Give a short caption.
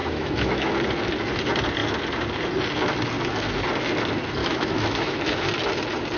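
Rain falling on a car's roof and windscreen, heard from inside the cabin as a steady patter, over the low steady drone of the car driving on a wet road.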